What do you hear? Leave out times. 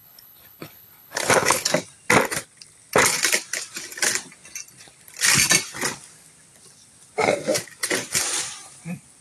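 A long-poled harvesting sickle pulled down through the stalks of oil palm fronds in the crown of the tree.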